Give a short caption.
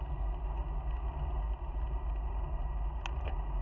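Steady deep wind rumble and road noise on a bicycle-mounted GoPro while riding.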